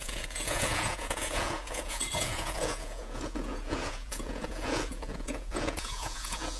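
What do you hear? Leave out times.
Close-miked crunching of frosty white ice being bitten and chewed: a dense, irregular run of crisp cracks and crunches.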